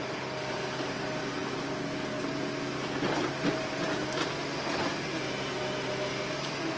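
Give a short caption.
Hydraulic excavator at work in logging: diesel engine running steadily with a steady whine, and a few sharp knocks and clanks.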